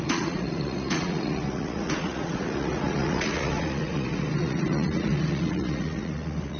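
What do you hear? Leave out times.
Cleaver chopping meat on a wooden stump block.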